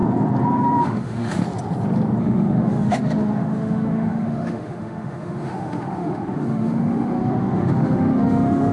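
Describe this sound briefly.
Chrysler 300 SRT's HEMI V8 heard from inside the cabin, driven hard on a road course: the engine note climbs under full throttle, drops back at each upshift or lift for a corner, and climbs again, several times over.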